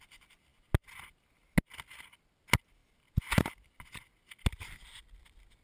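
Irregular sharp knocks and scrapes against tree bark from climbing a trunk, with the body-worn action camera bumping and rubbing on the bark; about seven distinct knocks with rustling between them.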